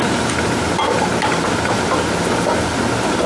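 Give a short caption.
Light, irregular clicks and ticks, about a dozen, from the mechanism of a spring-driven Magnemite portable tape recorder being turned and handled.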